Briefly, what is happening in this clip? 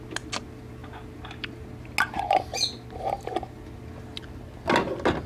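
Handling noise: a plastic bag rustling, with scattered clicks and taps as a small glass jar is handled.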